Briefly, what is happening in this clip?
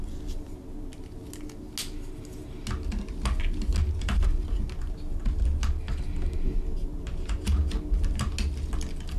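Gel pens scribbling small colour swatches onto a sheet of paper on a desk, giving a low rubbing from the paper and desk. Scattered sharp plastic clicks come from pen caps and from pens being taken out of their plastic case.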